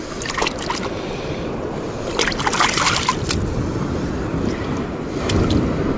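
Hands rinsing pieces of fish in a shallow rock pool: small splashes and trickles of seawater in short bursts, the busiest a little after two and a half seconds in.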